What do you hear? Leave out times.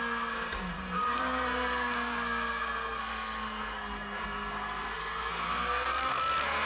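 Sport motorcycle engine heard from a camera mounted on the bike at speed.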